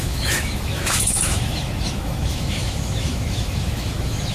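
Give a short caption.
Birds chirping faintly.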